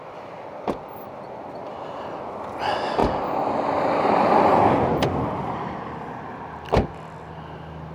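Noisy road traffic going by, swelling to a peak about four and a half seconds in and dying away, with a few sharp clicks. Near the end a truck door shuts with a sharp knock, the loudest sound.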